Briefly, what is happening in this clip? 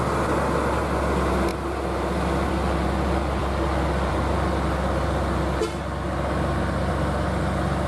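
Heavy diesel cargo trucks, among them an old Nissan Diesel, driving past one after another with their engines running steadily.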